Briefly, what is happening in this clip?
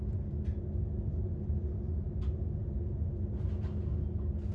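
Steady low rumble of a railjet passenger coach running at speed, heard from inside the coach, with a steady two-pitch hum and occasional light clicks.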